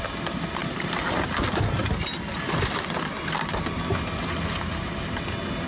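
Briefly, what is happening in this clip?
An overturned SUV is winched over from its roof onto its side by a tow truck's cable, with crunching, cracking and scraping of metal and glass against the pavement.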